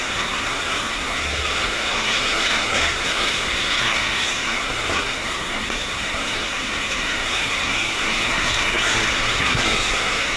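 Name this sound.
river rapids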